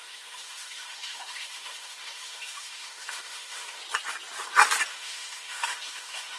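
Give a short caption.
Hands working a dry, crumbly mixture in a metal bowl: soft rustling with many small clicks and scrapes, and now and then a louder clatter, over a steady hiss.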